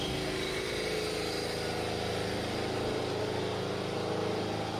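A running engine's steady mechanical hum, constant and unchanging throughout.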